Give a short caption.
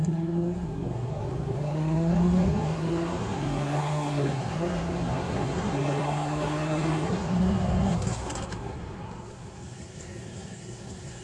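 2000 Lincoln LS 3.9-litre V8 through Flowmaster 40 mufflers with a straight-pipe resonator delete, heard from inside the cabin.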